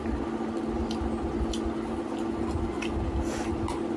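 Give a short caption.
Eating noises: crunching and chewing of crisp food, with scattered sharp clicks of a spoon against a steel food container, over a steady low hum.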